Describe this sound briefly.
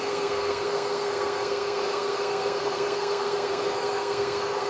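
Bridgeport J-head milling machine running steadily with its spindle turning a boring head through a light cut in a hole. It gives a constant hum with a steady whine on top.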